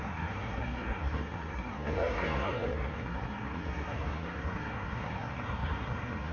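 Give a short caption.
Trams and road traffic at a city tram stop.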